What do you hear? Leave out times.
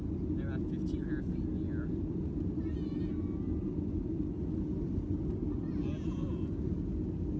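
Steady low roar inside the cabin of a Boeing 737-300 climbing after takeoff: its CFM56 jet engines and the rushing air, even in level throughout. Faint passenger voices come through at moments.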